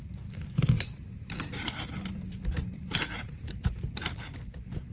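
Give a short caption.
Two steel pry bars levering a ball bearing off a gear shaft, worked evenly from side to side. The result is scattered light metal clicks and scrapes.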